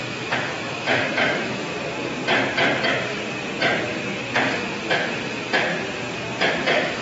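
Marker pen writing on a whiteboard: a series of short, irregularly spaced taps and ticks as the pen strikes and lifts off the board stroke by stroke.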